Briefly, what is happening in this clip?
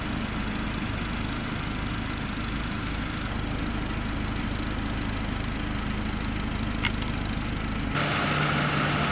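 Renault Austral's 1.3-litre four-cylinder petrol engine idling steadily.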